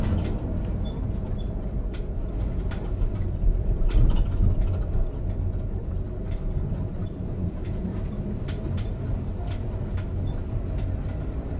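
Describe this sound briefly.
Engine of a vintage coach running at a steady low drone while it drives.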